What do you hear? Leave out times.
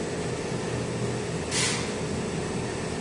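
Steady mechanical hum of workshop machinery running.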